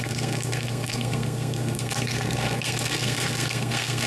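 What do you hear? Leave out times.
Clear plastic packaging bag crinkling and rustling in irregular bursts as it is handled and unwrapped.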